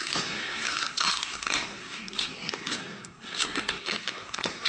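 Boning knife cutting and scraping along the bone of a raw pork leg, a run of short, irregular scrapes and clicks as the blade is worked close against the bone.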